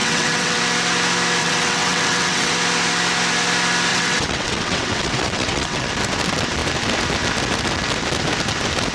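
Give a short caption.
BMW S62B50 V8 idling steadily in the rally car on the dyno.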